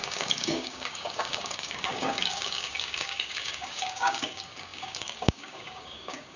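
Chicken pieces frying in coconut oil with a steady sizzle, while a wire spider strainer scrapes and clicks against the non-stick pan as the pieces are scooped out. There is one sharp tap about five seconds in, and the sizzle eases near the end.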